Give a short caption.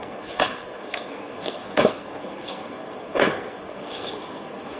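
Bellota hatchet chopping into a round branch laid across a stump.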